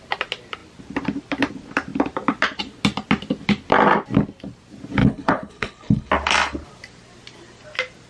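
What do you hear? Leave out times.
Small metal parts of a Sheridan PGP paintball pistol being taken apart by hand and with a screwdriver: a quick run of clicks, clinks and knocks, with a few brief rasps.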